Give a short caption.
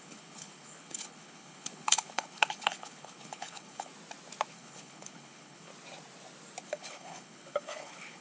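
Metal camp cookware being handled on a small metal can stove.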